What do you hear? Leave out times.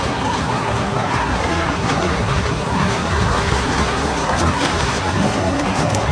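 Busy town-square ambience: the murmur of a crowd and footsteps on cobblestones, a steady noise that slowly grows a little louder.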